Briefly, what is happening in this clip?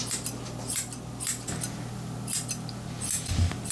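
Grooming scissors snipping through a miniature schnauzer's face and beard hair.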